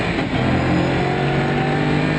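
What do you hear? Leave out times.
Lotus Esprit V8 race car's engine heard from inside the cockpit, revving hard up through the gears: the pitch climbs again and again, dropping back at each upshift.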